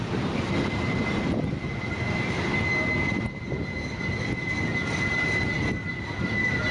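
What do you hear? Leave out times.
Freight train's covered hopper cars rolling past with a steady rumble of steel wheels on rail.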